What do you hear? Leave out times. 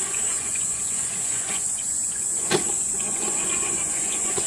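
Traxxas TRX-4 RC crawler's electric motor and geared drivetrain whining as it crawls over rock.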